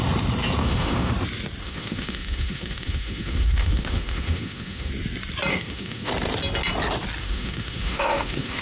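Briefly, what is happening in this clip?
Steaks sizzling on a grill grate over a wood campfire: a steady hiss.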